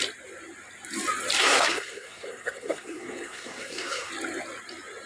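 Water pouring and dripping from a wet cast net as it is lifted out of shallow canal water, with a short rush of water about one and a half seconds in, then scattered faint drips.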